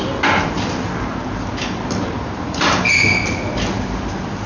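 A few sharp taps and knocks as a kitten plays with a wand toy on a hard tile floor, with a short, steady, high-pitched squeak about three seconds in.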